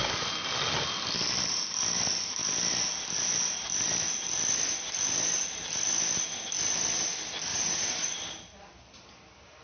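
Ryu RRH 26 rotary hammer drilling into a plastered masonry wall with a large core bit, running steadily with a high whine and a level that swells and dips as it bites. It stops near the end.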